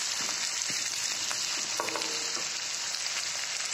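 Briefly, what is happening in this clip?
Sliced onions sizzling steadily in hot mustard oil in a metal kadhai, with a few light scrapes and taps of a wooden spatula stirring them.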